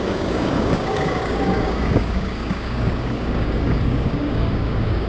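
City street ambience: a steady low rumble of road traffic, with one sharp knock about two seconds in.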